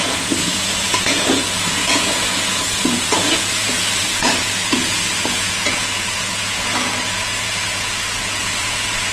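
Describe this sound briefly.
Eggplant pieces frying in oil in a kadai, with a steady sizzle.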